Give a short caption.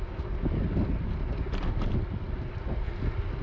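Wind buffeting a bike-mounted GoPro's microphone while riding along a paved path, a steady low rumble with scattered light clicks and rattles from the bike over the path's bumps.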